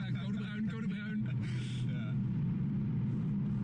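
The Volvo C30 T5's turbocharged five-cylinder petrol engine running at a steady drone, heard from inside the cabin while driving.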